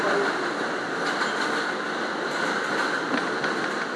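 An R179 subway car running on elevated track, heard from inside the rear car: a steady rumble of wheels on rail with a few faint clicks from the track.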